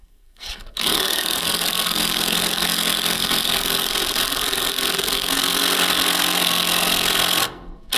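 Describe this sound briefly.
Cordless drill working into a hard, solid oak roof purlin: two short blips.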